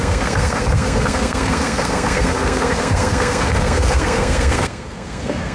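Eel soup bubbling at a rolling boil in a large cauldron, with a crackling, rumbling sound. About four and a half seconds in it cuts off abruptly to a quieter, steady outdoor hum.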